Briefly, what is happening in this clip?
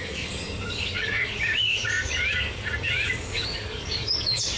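Songbirds chirping and singing over one another, with rapid trills.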